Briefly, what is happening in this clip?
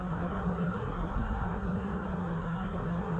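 Steady rush of wind over the camera microphone and road-tyre noise from a road bicycle riding at about 25 mph, with a constant low hum under it.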